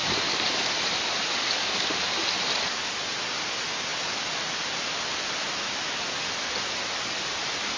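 Steady rain falling during a thunderstorm, an even hiss with no thunder heard; it drops a little in level about two and a half seconds in.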